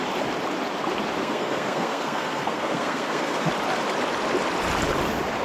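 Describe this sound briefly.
Shallow, fast river running over a rocky bed: a steady rushing of water.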